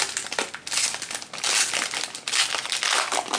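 Crinkling of a foil-wrapped trading-card pack being handled and worked open, a dense run of irregular crackles.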